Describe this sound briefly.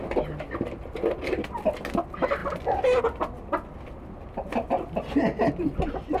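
Chickens clucking.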